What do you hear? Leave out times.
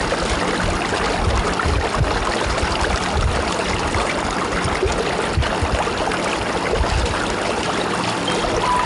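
Shallow stream water running and splashing around a pot as it is dipped and rubbed by hand, with occasional low thuds.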